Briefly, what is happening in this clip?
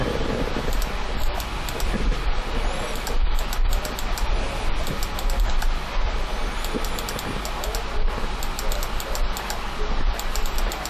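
Irregular clicking and tapping of a computer keyboard and mouse, over a steady low hum.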